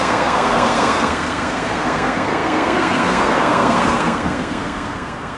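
Harley-Davidson V-Rod's 1250 Revolution V-twin running through its exhaust, swelling twice in level, then dropping off over the last two seconds.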